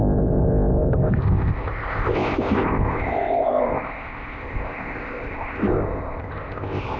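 Water pouring and splashing steadily from the overflowing mouth of a flowing well into the pool, falling on a bather's head close to the camera.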